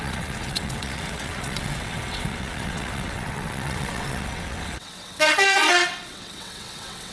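A car's steady low road and engine rumble, heard from inside the cabin while driving slowly. It cuts off suddenly about four and a half seconds in, and soon after comes a single loud pitched sound lasting under a second.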